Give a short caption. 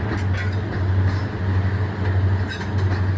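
Diesel-electric freight locomotives running with a steady low engine drone as the train passes, with a thin high squeal from the wheels.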